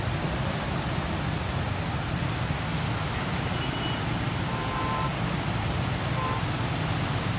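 Fast, muddy floodwater rushing and churning over open ground, a steady low rushing noise.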